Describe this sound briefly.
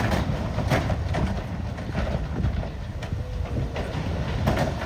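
Dump truck tipping a load of broken rock and dirt.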